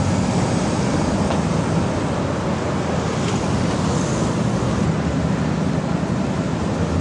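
Steady city street traffic noise as an unmarked Ford Expedition police SUV drives slowly past.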